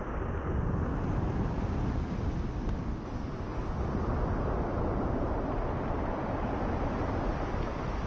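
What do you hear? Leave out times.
Heavy surf breaking on a pebble beach, mixed with wind buffeting the microphone.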